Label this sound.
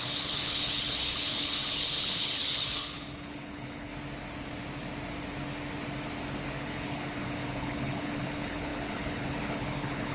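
CNC machine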